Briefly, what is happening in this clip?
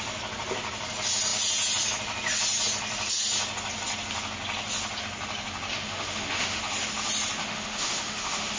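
Steel wire clinking and scraping in irregular short bursts as zigzag chain-link fence wires are woven together by hand, over a steady low hum.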